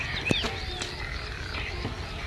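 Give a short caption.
Many small birds chirping and twittering.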